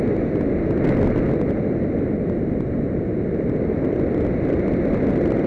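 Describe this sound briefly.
Airflow rushing over the onboard camera's microphone on a Solius RC glider in flight.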